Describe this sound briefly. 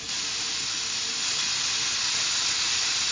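Water spray hissing from a nozzle as banana bunches are washed.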